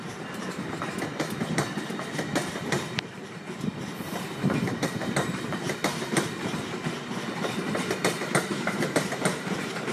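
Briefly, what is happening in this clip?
Amtrak passenger cars rolling past, their steel wheels clicking rhythmically over rail joints with a steady rumble underneath.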